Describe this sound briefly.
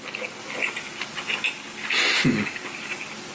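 Cold spicy bibim-myeon noodles being slurped up from the bowl.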